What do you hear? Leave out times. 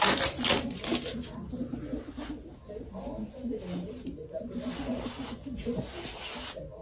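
Sticky lint roller rolled over a rabbit's fur in repeated passes, each a sticky crackling rasp.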